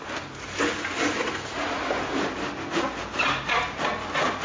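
Cardboard packaging being handled: a box and its inner sleeve sliding and rubbing against each other, with a series of irregular scrapes and light knocks.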